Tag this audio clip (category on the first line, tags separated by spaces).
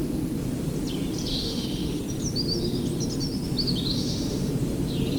Soundscapes > Nature
artistic-intervention Dendrophone nature soundscape